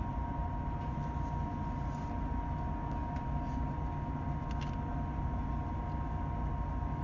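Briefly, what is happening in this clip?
Boat's engine running steadily: a low drone with a constant whine over it.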